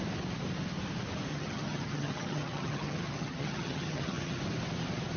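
Swollen, muddy floodwater of a river rushing past, a steady, deep rushing noise.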